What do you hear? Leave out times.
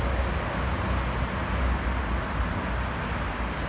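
Steady outdoor rumble and hiss of traffic and an EP3D electric train still some way off along the track.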